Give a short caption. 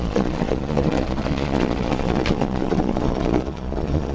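Gravity luge cart rolling downhill at speed on a concrete track: a steady rumble of its wheels with scattered rattles and knocks, under heavy wind buffeting on the microphone.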